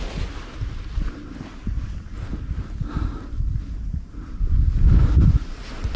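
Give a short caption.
Wind gusting across the microphone in low, uneven rumbles, with footsteps and hard breathing on a steep hill climb.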